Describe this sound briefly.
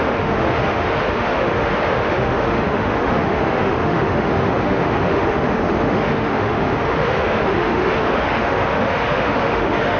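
Steady rushing noise of airflow and propeller wash on the onboard camera microphone of a flying FPV drone, even in level throughout.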